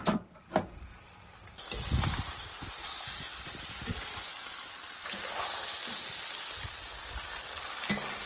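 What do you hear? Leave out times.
Pieces of meat sizzling in hot fat in a cast-iron pan, stirred with a metal skimmer.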